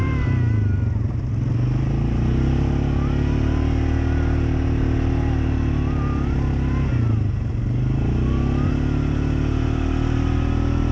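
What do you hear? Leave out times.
Off-road vehicle engine running steadily while driving the trail.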